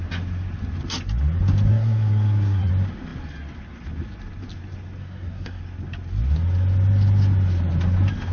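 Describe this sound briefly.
Nissan Patrol off-road 4x4's engine revving through a slow maneuver.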